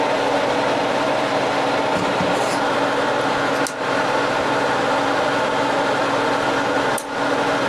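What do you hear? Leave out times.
Glass lid clinking and tapping against a metal pot of simmering vegetable-and-meat broth, over a steady kitchen hum.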